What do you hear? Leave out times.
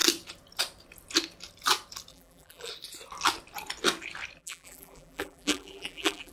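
Close-miked eating: slurping cold soy-milk noodles and crunching spicy fresh napa cabbage kimchi.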